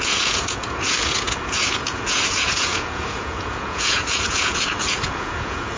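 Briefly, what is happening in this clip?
A fire steel (ferro rod) scraped again and again with a striker, throwing sparks onto a pile of fine wood shavings to light them. The short scraping strikes come in quick runs.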